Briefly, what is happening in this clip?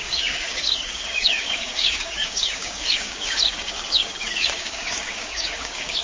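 Natural ambience of many small birds chirping and calling in a dense chorus over a steady high whine.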